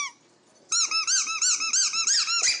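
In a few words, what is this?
squeaky toy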